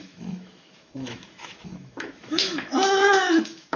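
Small dog whining: one drawn-out high cry, about a second long, that rises and falls near the end, shortly after a sharp knock.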